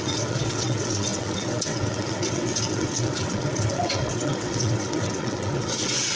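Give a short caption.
Shallots and garlic frying in oil in a clay pot on a gas burner, with stirring chopsticks clicking now and then against the pot.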